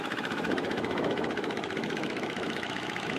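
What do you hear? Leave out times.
Two-wheel walking tractor's single-cylinder diesel engine running under load while its cage wheels churn through flooded paddy mud.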